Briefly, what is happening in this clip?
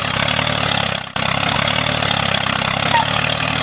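Diesel tractor engine running steadily at a low idle-like speed.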